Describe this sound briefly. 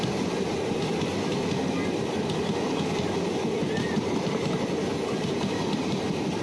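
Indian Railways passenger coaches rushing past at speed on the next track, heard from an open train doorway: a loud, steady roar of wheels on rail and rushing air with clickety-clack.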